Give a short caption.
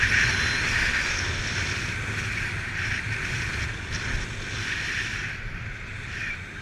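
Skis sliding and carving on groomed, packed snow.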